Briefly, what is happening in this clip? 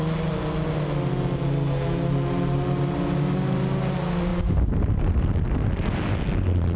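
DJI Phantom quadcopter's motors and propellers whining as heard from the camera mounted on the drone, their pitch wavering as it manoeuvres.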